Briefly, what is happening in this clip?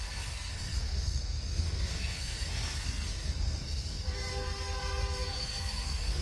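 Manifest freight train cars rolling across a railway bridge: a steady low rumble with a constant high-pitched wheel squeal.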